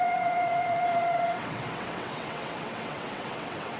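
A woman's voice holding one long, steady note for about a second and a half as a drawn-out farewell, then a steady, even rushing noise.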